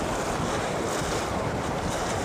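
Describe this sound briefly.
Wind buffeting the microphone over the rush of sea surf on the shore: a steady outdoor noise with no distinct events.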